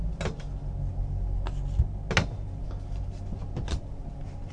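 Trading cards handled by hand: a handful of soft clicks and swishes as cardboard cards are flicked and slid against one another while a pack is sorted, over a low steady hum.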